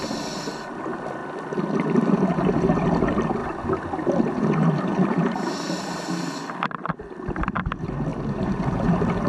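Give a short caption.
Scuba diver breathing through a regulator underwater.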